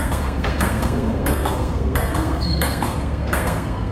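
Table tennis rally: the celluloid ball clicking off rubber bats and the tabletop in a quick, even run, about three hits a second, each with a short echo. A steady low hum sits underneath.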